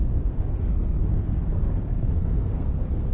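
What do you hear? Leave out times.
Airplane wind noise: a steady, low rushing rumble of air with no engine tone, holding the same level throughout.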